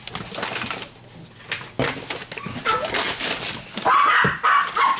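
Dog barking in the background, a few barks bunched together near the end, with paper and plastic packaging rustling.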